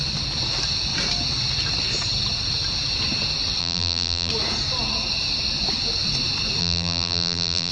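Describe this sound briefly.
Steady high-pitched drone of forest insects.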